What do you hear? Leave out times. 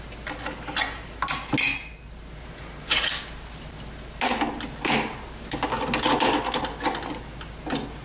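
Irregular metallic clicks, clinks and short scrapes of hand tools as a brass threaded insert is wrenched by hand into a wooden knob held in a jig on the drill press table.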